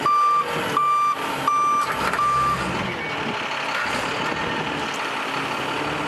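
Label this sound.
outrigger alarm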